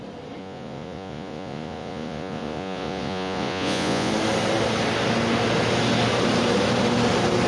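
GB Railfreight Class 92 electric locomotives approaching on the line, growing steadily louder. A hum of several steady tones sets in over the rising rail noise about halfway through.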